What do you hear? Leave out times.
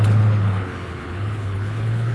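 A spun car slides through the grass and dirt run-off beside the Nürburgring Nordschleife with a loud, noisy rush.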